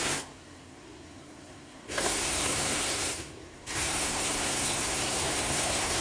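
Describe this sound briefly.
Small electric gear motors and plastic gears of a remote-controlled Lego Technic vehicle whirring as it drives. It runs in short start-stop bursts with quiet gaps.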